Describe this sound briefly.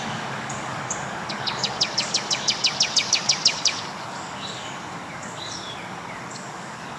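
Wild birds calling in the trees over a faint steady outdoor hiss.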